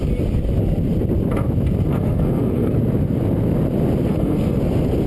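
Wind buffeting the microphone of a camera aboard a sailboat under way, a loud, steady low rumble, with water rushing along the hull.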